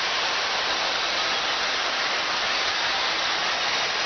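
Steady, loud hiss of background noise with no distinct events: the ambient din of a busy shopping-mall atrium.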